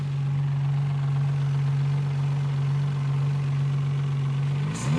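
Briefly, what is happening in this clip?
Mazda 323F Lantis's 2.0-litre KF-ZE V6 idling steadily.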